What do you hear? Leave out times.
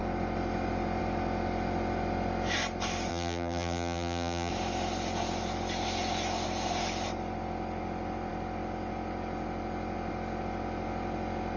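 Porter-Cable pancake air compressor running steadily while an air blowgun blows dust out of drilled holes in concrete.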